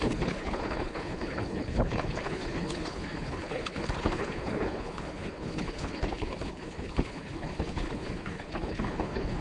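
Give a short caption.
Mountain bike ridden fast down a dirt trail: tyre noise on the packed dirt with frequent knocks and rattles from the bike over bumps, easing off briefly a couple of times.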